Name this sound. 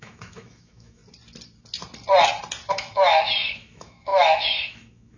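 talking button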